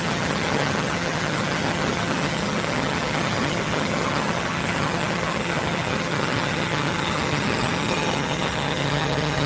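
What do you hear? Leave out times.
New Holland combine harvester running steadily while harvesting wheat: a steady diesel engine drone with the whir of its belt-driven threshing machinery.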